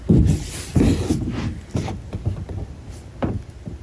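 A few knocks and clicks of plastic electric football figures being handled on the game board. The sharpest knock comes about a quarter second in, with softer rubbing and a small click later.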